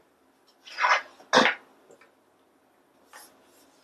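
Footsteps in slide sandals slapping and scuffing on a tile floor: two short steps a little after a second in, the second with a dull thump.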